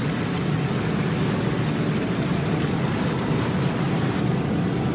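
A loud, steady rushing noise, heaviest in the low range, with no break or change.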